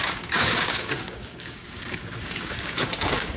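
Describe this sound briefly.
Paper and plastic food wrapping crinkling and rustling in irregular bursts as it is pulled back from a foil tray of fried chicken wings.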